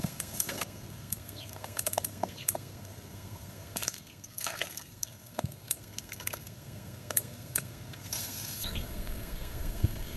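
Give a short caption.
Rain starting on the water.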